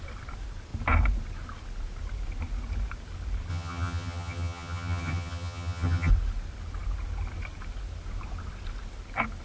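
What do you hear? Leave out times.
Hobie Revolution 16 kayak under way on the water.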